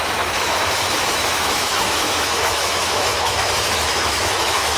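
Big Thunder Mountain Railroad mine-train roller coaster cars running on their track, heard from a seat aboard: a steady rumble and rattle of the wheels and cars.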